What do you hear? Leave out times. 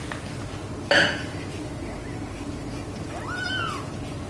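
Newborn kittens mewing.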